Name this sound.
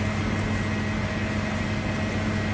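machine hum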